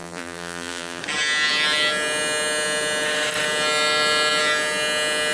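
Electric hair clippers start buzzing about a second in and run steadily as they cut a taper into the hair at the back of the neck.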